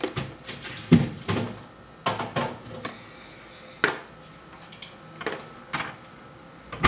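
Plastic food storage containers knocking and clattering as they are taken out of a refrigerator and stacked, with a loud thud of the fridge door being pushed shut near the end.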